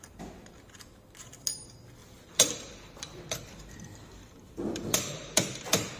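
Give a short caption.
Slide-hammer puller fitted to the rotor shaft end of a Tesla Model S drive motor: light metal clinks as the jaws and weight are handled.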